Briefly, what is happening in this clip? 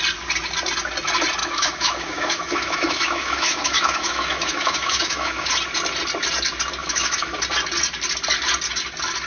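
A few knocks from a stall door and footsteps.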